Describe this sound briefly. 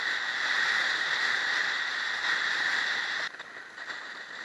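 Windsurf board planing fast across open water: a steady rush of water and wind noise against the camera.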